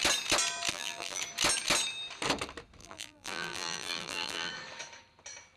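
Rapid gunshots at close range, each followed by the ring of a struck steel target: a fast string of shots about three a second, a pause of about a second and a half with light clicks while the shooter switches guns, then another quick run of shots.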